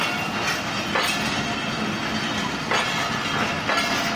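Passenger train coaches rolling past close by on the next track: a steady rumble of wheels on rail, with a sharp clack every second or so as wheels cross rail joints.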